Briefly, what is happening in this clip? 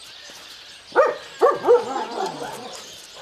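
A pack of dogs and puppies barking together.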